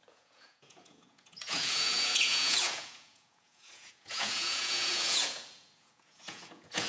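Cordless drill-driver running bolts into a wooden shipping crate's lid through a socket, three runs of about a second each with a steady high whine. The bolts are being started loosely, not yet snugged down.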